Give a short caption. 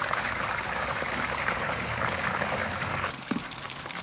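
Fresh-cut fries frying in hot oil in a deep-fry basket pot.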